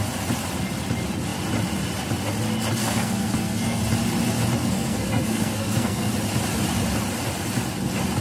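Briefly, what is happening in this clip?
Steady rush of heavy rain on a car's roof and windscreen, heard from inside the cabin, over the low hum of the engine and tyres on a wet road.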